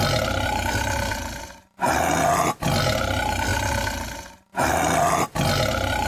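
Tiger roaring: the same roar heard three times, each a short loud burst followed by a longer call that fades out.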